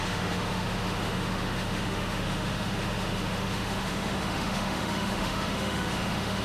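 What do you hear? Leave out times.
International 1086's turbocharged six-cylinder diesel engine running steadily at working speed while powering a round baler, heard from inside the tractor cab.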